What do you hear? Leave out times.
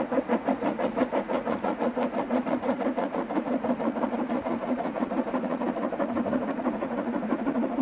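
Narrow-gauge steam locomotive working a train, its exhaust beating in a rapid, even rhythm.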